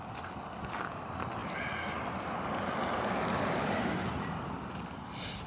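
A vehicle driving past on the wet road: its tyre and engine noise swells over a few seconds and then fades.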